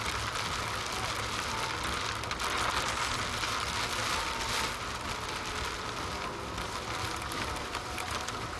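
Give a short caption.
Heavy downpour drumming on a moving car's roof and windshield, heard from inside the cabin, with the hiss of tyres on a flooded road.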